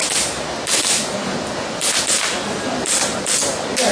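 Airsoft pistol firing a string of sharp shots, about ten in all, mostly in quick pairs.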